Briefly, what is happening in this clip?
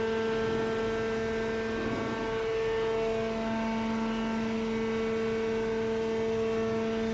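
Electric motor and hydraulic pump of a small hydraulic cardboard baler running: a steady, pitched hum with fainter higher tones that fade in and out.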